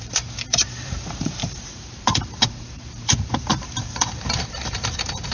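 Irregular light clicks and ticks of a 9/32 nut driver and fingers working screws out of the plastic centre-console trim, with a sharper knock about three seconds in. A low steady hum runs underneath.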